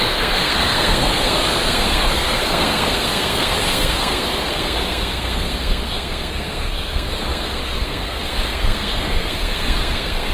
國立馬祖高級中學, Nangan Township - Next to playground
Next to playground, Aircraft flying through, Birds singing, Sound of the waves
15 October, 07:03